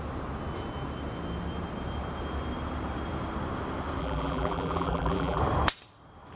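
A single sharp crack of an air rifle shot about five and a half seconds in, over a steady background hiss with faint high steady tones. The level drops sharply for a moment right after the shot.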